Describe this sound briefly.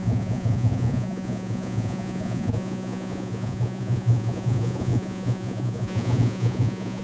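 Engine and propeller of a small private plane running steadily in cruise, heard from inside the cabin as a loud, even drone with a low hum.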